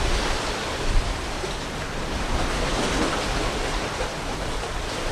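Outdoor wind buffeting the microphone in a gusty low rumble, over a steady rush of wind and sea.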